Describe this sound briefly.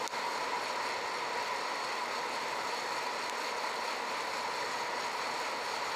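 Hot-air coffee roaster running mid-roast: a steady fan whir and hiss with a thin high whine as it blows air through the beans, its chaff cover off. A few faint clicks now and then.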